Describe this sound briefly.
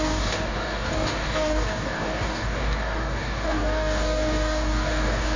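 Compact track loader's diesel engine running under load.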